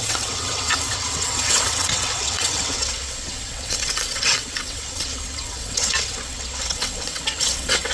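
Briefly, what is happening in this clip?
A hoe chopping into dry, stony soil.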